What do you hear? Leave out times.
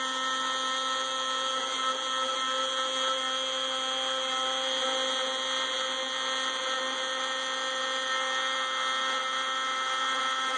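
Compact trim router on a CNC machine running on its lowest speed setting with a steady whine.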